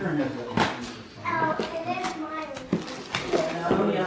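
Children's voices in a small room, broken by a few sharp knocks.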